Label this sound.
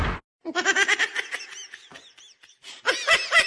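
laughter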